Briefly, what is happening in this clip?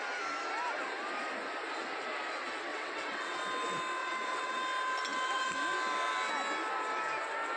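Large outdoor crowd chattering and cheering, a steady dense din, with several long, high held tones over it that glide slightly in pitch.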